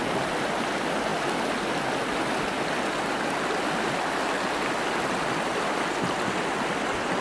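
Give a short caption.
Shallow mountain stream rushing over rocks, a steady, even rush of water.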